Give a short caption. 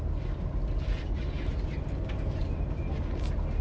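Steady low rumble of a charter fishing boat under way, with faint voices in the background.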